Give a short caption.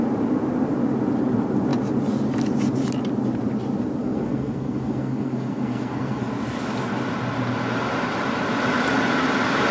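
Dodge Magnum R/T's 5.7-litre HEMI V8 through a Flowmaster American Thunder exhaust, heard from inside the cabin as a steady low hum while cruising at about 1500 rpm.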